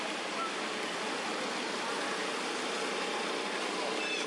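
Steady outdoor background noise, an even rushing hiss with no distinct events, and a faint short high call near the end.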